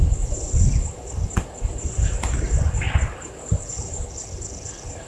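Insects trilling steadily at a high pitch, over an uneven low rumble that eases after the first second or so, with two sharp clicks in the middle.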